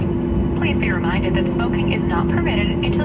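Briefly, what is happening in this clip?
Cabin noise of a Boeing 737 MAX 8 taxiing after landing: a steady rumble with a constant low hum from its CFM LEAP-1B engines at idle.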